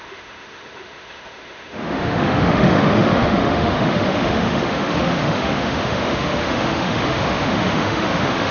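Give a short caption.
Soft, steady rush of a river heard through the woods, with a few scattered light clicks.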